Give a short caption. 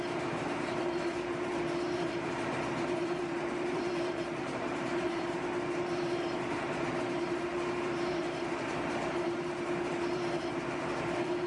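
32-inch G&E metal shaper running, its ram stroking a shear tool across a steam-engine crosshead to surface it: a loud, steady machine hum with a constant tone.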